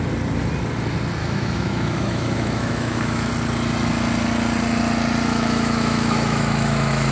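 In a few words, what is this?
hoist engine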